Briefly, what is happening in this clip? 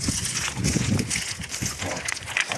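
Two border collie puppies growling in bursts as they play-fight, with loose creek stones clattering under their paws over the steady rush of a shallow stream.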